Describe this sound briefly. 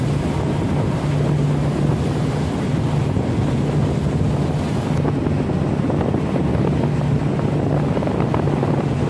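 A moving boat's engine running with a steady low hum, under wind buffeting the microphone and the wash of water from the boat's wake and the choppy sea.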